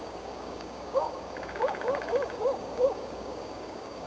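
A quick run of about six short hooting calls from a bird, each note rising and then falling in pitch, over a steady faint hiss.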